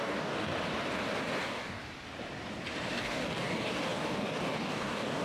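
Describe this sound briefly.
Small Mediterranean waves breaking and washing up a sandy beach.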